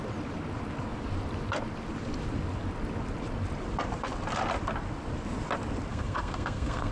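Metal plates and pans clinking now and then as they are washed in a metal tray, with a cluster of clinks about halfway through, over a steady rushing background.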